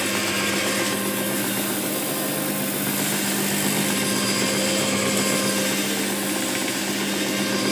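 Encapsulation carpet cleaning machine running steadily as it is pushed across carpet tiles: a constant motor hum over a broad scrubbing hiss.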